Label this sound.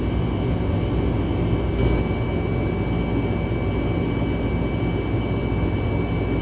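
mechanical hum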